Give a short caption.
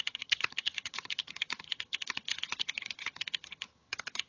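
Continuous fast typing on a polycarbonate-case ai03 Polaris 60% gasket-mount mechanical keyboard fitted with lubed ThicThock Marshmallow switches, a half-brass plate, lubed JWK stabilizers and GMK keycaps: dense keystroke clacks, broken by a few brief pauses.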